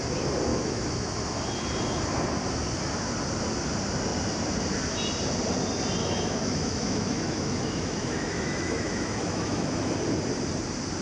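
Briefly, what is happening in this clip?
Steady rushing noise throughout.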